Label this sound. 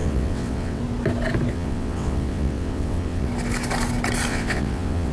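blocks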